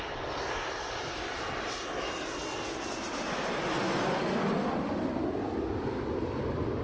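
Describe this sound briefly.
RAF Tornado GR4 jet, its twin RB199 turbofan engines running as it comes in to land.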